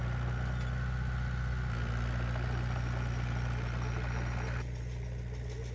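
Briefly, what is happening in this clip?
Diesel engine of a small crawler bulldozer running steadily as it pushes dirt, a low even engine hum.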